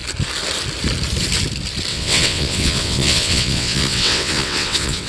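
Plastic bags crinkling and rustling as they are handled and stuffed into a reusable tote bag, over wind buffeting the microphone with a steady low rumble.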